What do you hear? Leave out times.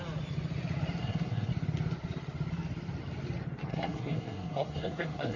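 Motorcycle engine running steadily, a low even hum, with people's voices talking over it.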